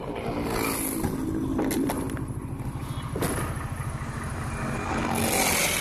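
Honda CBR150R's single-cylinder engine idling with a steady low pulse, overlaid by scraping and rubbing from a hand over the phone's microphone.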